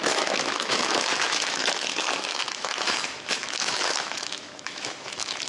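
Plastic freezer bag full of whipped cream crinkling as it is handled and lifted out of a glass, the crackling thinning out near the end.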